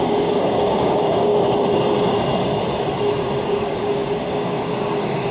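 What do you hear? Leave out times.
F-22 Raptor's twin Pratt & Whitney F119 turbofans running at taxi power as the jet taxis and turns away.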